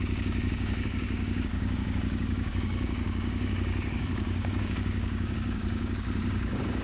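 Motorcycle engine running steadily while riding slowly over rough ground, with a few faint knocks.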